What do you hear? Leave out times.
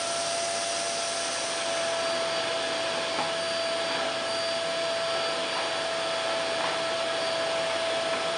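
Eureka Forbes Quick Clean DX 1200-watt canister vacuum cleaner running at full suction, loud, with a steady high whine over a rush of air.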